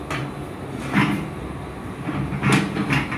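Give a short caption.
Metal payoff pole of a cable cutting machine's payoff stand clanking in its mounting as it is worked by hand: irregular metallic knocks.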